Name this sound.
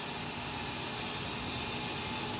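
background noise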